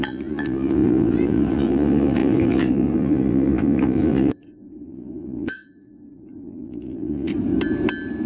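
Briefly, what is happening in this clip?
Blacksmith's hammer striking a red-hot steel bar on an anvil: irregular single blows, each with a short high ring from the anvil, over a steady rushing noise.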